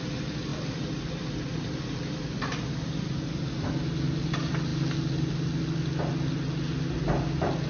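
Meat sizzling on a hot taqueria grill over a steady low hum, with a few sharp utensil clicks scattered through.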